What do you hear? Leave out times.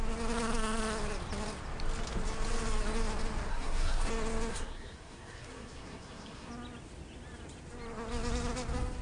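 A bee buzzing in flight.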